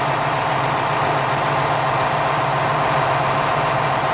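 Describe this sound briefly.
Diesel engine of a KiHa 47 railcar idling steadily at a standstill, an even running note with no change in speed.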